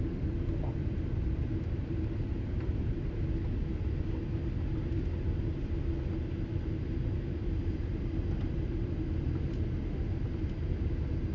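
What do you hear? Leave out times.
Airliner cabin noise on the approach to landing: a steady low rumble of engines and airflow, with a constant hum running through it.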